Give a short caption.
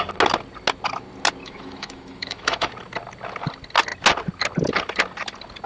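Steel skate parts and ball bearings clinking and knocking against each other and the steel bench top as they are fitted together: many sharp, irregular clicks in quick succession.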